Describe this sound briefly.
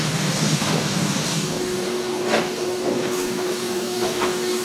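Steady rushing noise of a moving train with a low steady hum.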